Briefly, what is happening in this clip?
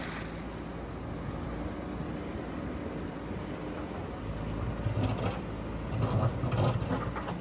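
JCB backhoe loader's diesel engine running steadily under hydraulic load as its backhoe bucket digs through rock and mud.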